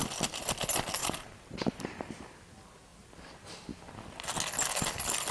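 A puppy squirming and rolling on a leather couch: quick jingling and rustling from its collar tag and the leather. It comes in two spells, with a quieter gap in the middle holding a couple of soft knocks.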